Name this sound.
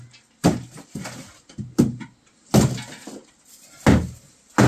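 chopping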